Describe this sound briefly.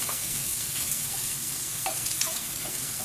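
Onions, shallots and vegetables sizzling in oil in a frying pan, a steady hiss, with a few light taps of a knife on a wooden chopping board.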